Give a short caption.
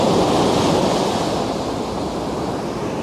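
Sea surf washing in on the shore, a steady rush that swells and fades in three slow surges.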